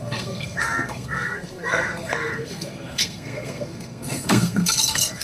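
Butcher's knife working a lamb head on a wooden chopping block: a couple of sharp knocks of the blade on the block, then a brief metallic scrape near the end. A few short animal calls sound in the background early on.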